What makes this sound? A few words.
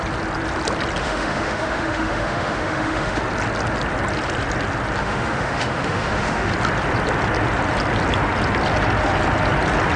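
river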